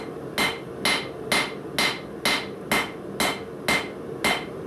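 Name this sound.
hammer on anvil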